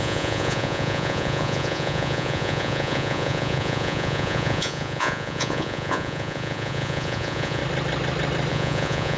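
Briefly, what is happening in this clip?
Backhoe engine running steadily at idle.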